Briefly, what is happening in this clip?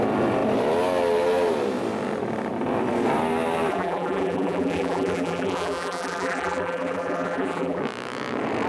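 Several motorcycle engines running and revving at once in a dense, overlapping din.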